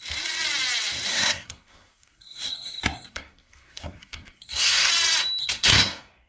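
Small cordless impact driver run in two short bursts, its hammering mechanism rattling as it drives a Torx screw back into a Stihl MS462 chainsaw's handle assembly, with a brief whir between them. A couple of clunks follow near the end.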